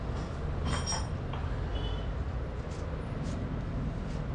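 Metal engine parts clinking as a plate is handled and set in place on a scooter engine: one sharp ringing clink about a second in, then a couple of lighter ones. A steady low rumble runs underneath.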